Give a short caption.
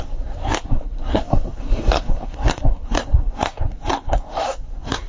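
Frozen ice being bitten and chewed close to the microphone.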